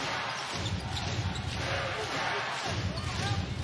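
Arena crowd noise from a basketball game, with a ball being dribbled on the hardwood court and faint voices in the crowd.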